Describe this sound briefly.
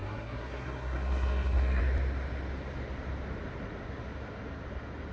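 Steady rush of distant heavy surf breaking on the shore.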